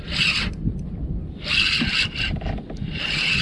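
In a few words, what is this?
rubbing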